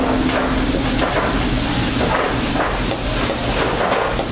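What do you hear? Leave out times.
Irregular knocks and scrapes as a metal sheet pan is tapped and scraped against the rim of a stainless-steel mixing bowl.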